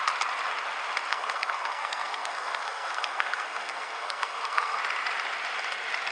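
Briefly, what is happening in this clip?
Model train running along the layout's track, heard from a camera riding on it.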